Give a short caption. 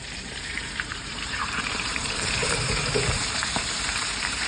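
A whole flour-coated snakehead fish deep-frying in hot palm oil in a wok.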